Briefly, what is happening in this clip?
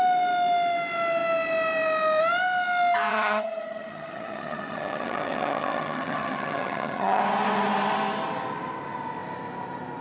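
Fire truck sirens.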